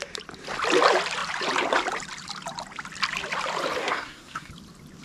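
Shallow seawater splashing and trickling as a person moves and wades through it, in small irregular splashes that thin out after about four seconds.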